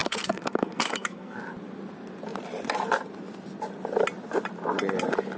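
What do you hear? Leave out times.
Handling noise from a camera mount being adjusted.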